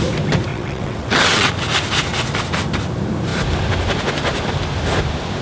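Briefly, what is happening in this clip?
Wide paintbrush loaded with oil paint rubbing across a large stretched canvas.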